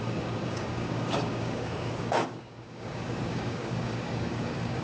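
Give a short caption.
Corrugated metal hurricane shutter panels clicking and knocking a few times as they are handled and fitted over a window.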